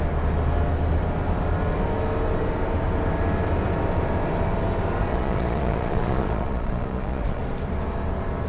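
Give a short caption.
Inside a Mercedes-Benz OC500LE city bus under way.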